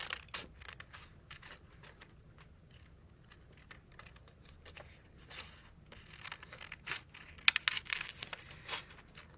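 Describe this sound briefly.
Scissors snipping through a paper template.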